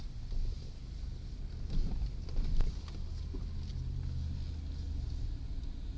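Car driving slowly, heard from inside the cabin: a steady low engine and road rumble, with a couple of short knocks about two and three seconds in.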